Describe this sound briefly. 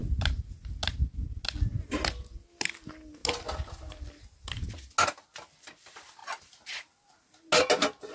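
Metal kitchenware (pots, a spoon, a round tray) knocking and clinking as it is handled and put away, in short, separate clatters.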